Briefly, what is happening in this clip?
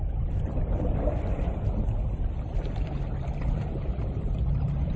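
Meltwater stream in spring flood, a steady low rush of flowing water.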